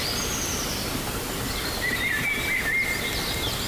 Freidrichsbrunnen - Morgenstimmung am Bachlauf
Leises Murmeln des Baches, Vogelstimmen